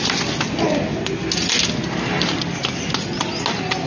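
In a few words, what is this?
taps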